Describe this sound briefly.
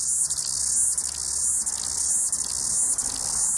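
Cicada singing: a loud, shrill, high-pitched buzz with a steady rhythmic pulse.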